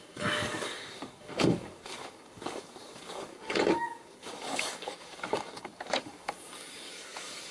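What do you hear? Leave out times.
Car door-ajar warning chime pinging in two short runs from a 2004 Volkswagen Jetta with its driver's door open.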